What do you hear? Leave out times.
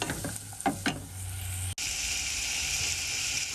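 Diced onion frying and sizzling in butter in a saucepan, stirred with a wooden spatula that scrapes and knocks against the pan.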